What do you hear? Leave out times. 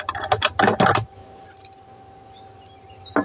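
Small hard objects clinking and rattling on a sewing-machine table as the thread spool is changed.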